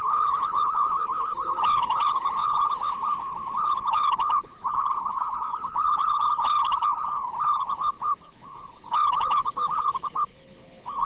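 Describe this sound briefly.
Zebra dove (perkutut) cooing.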